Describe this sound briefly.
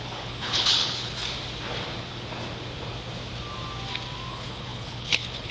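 A choir getting to its feet in a church: shuffling and rustling, scattered quiet voices and a couple of sharp knocks, over a steady low hum.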